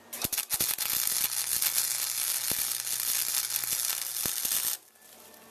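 Electric arc welding a steel exhaust pipe onto a muffler: the arc strikes with a few stuttering cracks, then holds a steady, loud crackle for about four seconds before cutting off abruptly.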